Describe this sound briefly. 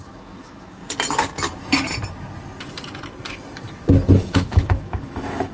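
Steel pick clicking and scraping against a diecast toy truck's metal body as it is pried apart, in scattered sharp ticks and short bursts of scraping.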